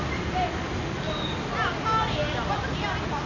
Walking in the traditional market
Rode NT4+Zoom H4n